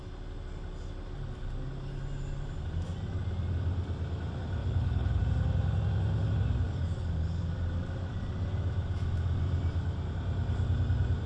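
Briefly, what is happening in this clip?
VDL Citea LLE 120 city bus's Euro 6 diesel engine with a Voith automatic gearbox, running under way: a steady rumble that swells and eases several times as the bus drives, with a faint rising whine at times.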